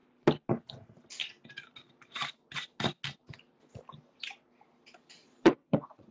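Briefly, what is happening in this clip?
Irregular sharp clicks and knocks close to the microphone.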